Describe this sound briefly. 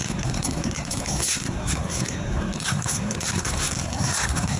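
Foil wrapper of a Pokémon trading-card booster pack crinkling and crackling as it is handled and torn open, with irregular sharp crackles.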